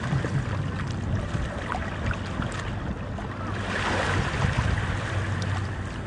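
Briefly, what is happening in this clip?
Ocean surf washing ashore, with wind buffeting the microphone in a low steady rumble.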